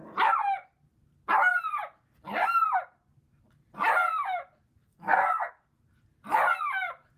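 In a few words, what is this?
dog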